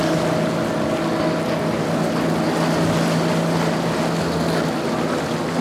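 Twin Yamaha 225 outboard engines on a Robalo R260 center-console boat running at speed: a steady engine drone over the hiss of the hull cutting through choppy water.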